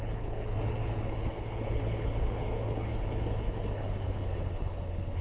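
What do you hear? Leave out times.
Motorcycle engine running steadily at cruising speed, under the rush of wind and road noise picked up by a camera mounted on the bike.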